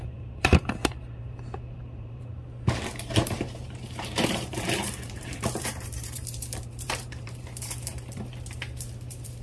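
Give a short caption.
Costume jewelry being handled and rummaged through.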